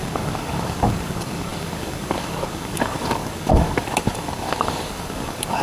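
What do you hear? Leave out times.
Small clicks and taps from fingers working a safety pin into the back of a plastic wiring connector (back-probing a throttle position sensor plug).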